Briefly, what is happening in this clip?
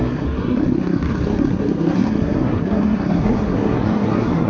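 Dirt bike engine running hard on a motocross lap, its revs rising and falling again and again as the rider works the throttle and gears.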